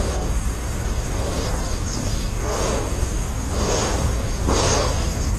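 Alpaca feeding at a hay trough close by, with a short breathy puff or rustle about once a second over the steady hum of a barn fan.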